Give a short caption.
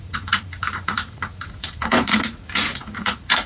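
LEGO plastic pieces being handled and pressed onto a minifigure on a baseplate: irregular sharp clicks and taps.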